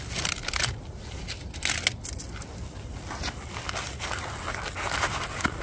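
Foil-faced foam pipe insulation crinkling and rustling under gloved hands as it is pressed around an air conditioner's refrigerant pipe, in irregular scratchy bursts.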